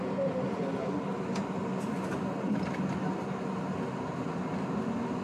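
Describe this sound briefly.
R62A subway car moving slowly through the tunnel: a steady low hum and hiss, with a few faint clicks.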